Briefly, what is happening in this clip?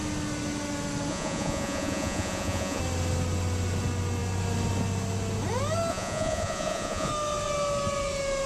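A fire engine's mechanical siren, heard from inside the cab.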